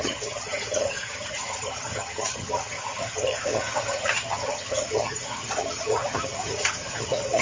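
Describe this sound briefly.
Aquarium water bubbling and splashing at the surface from the tank's circulation, over a steady low hum. A few light clicks.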